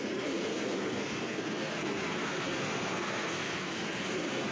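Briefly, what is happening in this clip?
Open high-sided freight wagons of a passing freight train rolling by close up: a steady, loud rumble and rush of wheels on the rails.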